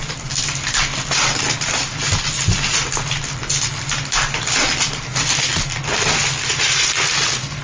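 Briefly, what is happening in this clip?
Topps Chrome trading cards being handled in a stack, slid and flicked one past another: a quick run of short swishes and flicks.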